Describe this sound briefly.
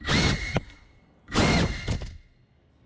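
Small FPV quadcopter knocking against a hard floor a couple of times as its motors drop out.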